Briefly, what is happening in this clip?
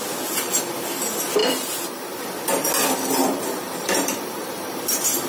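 Metal frying utensils clinking and scraping against a frying pan as fried chakli are lifted out of the oil.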